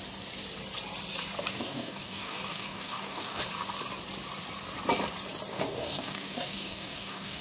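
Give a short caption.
Kitchen tap running steadily into a sink while a whole raw chicken is rinsed under it by hand, with a few splashes and knocks against the sink.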